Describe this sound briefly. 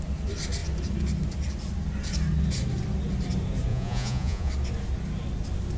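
Ballpoint pen writing on a sheet of paper: a string of short, irregular scratchy strokes as words are written out by hand.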